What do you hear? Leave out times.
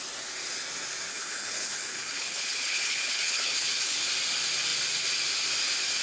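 Dental suction hissing steadily during a laser gingivectomy.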